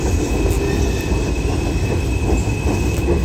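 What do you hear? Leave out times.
Loaded Norfolk Southern coal hopper cars rolling past: a steady rumble of steel wheels on rail.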